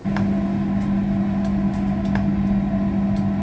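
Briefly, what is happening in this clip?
Steady electrical hum of a tram's onboard equipment heard inside the cab.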